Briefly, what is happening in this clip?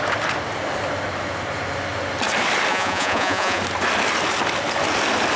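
Komatsu excavator demolishing a brick-and-wood house: a continuous noise of wood and brick breaking and debris falling, with the excavator's diesel engine running underneath.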